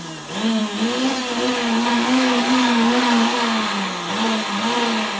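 High-speed countertop blender motor running loud, chopping cooked chickpeas into a thick mash. Its pitch drops sharply and recovers just before half a second in, then dips briefly a few more times near the end.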